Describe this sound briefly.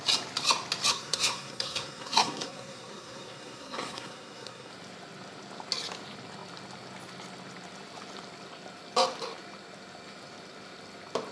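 Metal spatula scraping and tapping against a metal wok while turning fried catfish in curry sauce, over a steady low sizzle of the simmering sauce.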